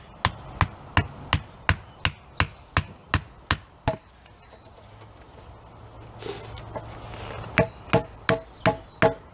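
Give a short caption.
A hatchet driving a small wooden peg into the ground between two poles.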